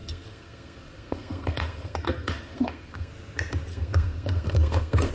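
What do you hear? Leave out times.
Irregular light taps, clicks and soft knocks of a sketchbook and drawing things being handled on a desk.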